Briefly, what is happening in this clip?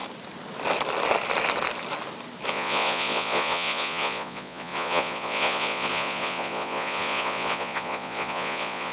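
Fingertips rubbing and scratching over a crinkled sheet of tissue paper: quiet, continuous crinkling and rustling, broken by a few brief pauses.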